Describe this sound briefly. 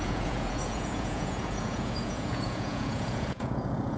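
Diesel box truck driving close past, engine and tyre noise.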